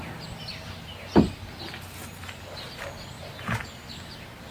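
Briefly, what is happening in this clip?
Wooden stair stringers and boards being handled and knocked against a wooden porch deck: three separate knocks.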